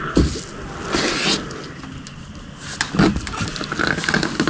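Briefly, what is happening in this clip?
Fillet knife cutting and skinning fish fillets on a plastic board.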